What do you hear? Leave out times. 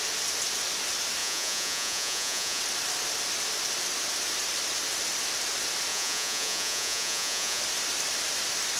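Heavy thunderstorm rain pouring down in a steady, even hiss, with no thunderclap standing out.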